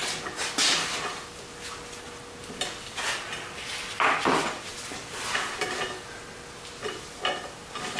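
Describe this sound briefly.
Steel parts clinking and scraping on a steel bench top as a round steel fitting is set on a steel plate and nudged into place with tongue-and-groove pliers.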